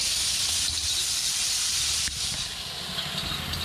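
Shredded vegetables sizzling and steaming in a steel wok, the hiss strongest in the first half, over a steady low rumble. A metal spatula knocks against the wok once, a little over two seconds in, with a few lighter ticks of stirring near the end.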